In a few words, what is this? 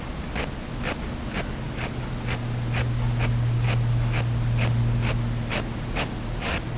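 marker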